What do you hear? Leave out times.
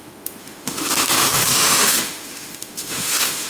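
Scissors slitting and tearing packing tape on a cardboard box, with cardboard flaps and packing material rustling as the box is pulled open. The sound comes in irregular bursts with quiet gaps and a few sharp knocks.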